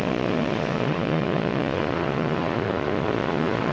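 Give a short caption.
Dense city street traffic heard from within the flow: many motor scooters and cars running together in a steady mix of engine and road noise.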